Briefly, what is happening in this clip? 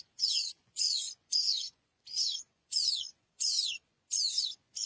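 Songbird nestlings begging in the nest.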